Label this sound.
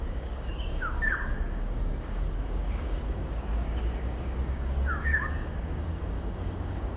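bird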